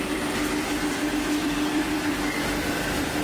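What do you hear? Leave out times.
Copper wire granulator machine running steadily: a continuous mechanical drone with a constant hum and a low throb, broken by a few brief louder knocks.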